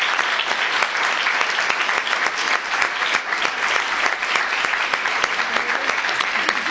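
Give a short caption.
Audience breaking into applause all at once and keeping up dense, steady clapping, with a voice or two faintly among it.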